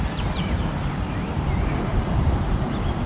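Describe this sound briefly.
Birds calling outdoors: a few short, high, falling chirps over a steady low background rumble.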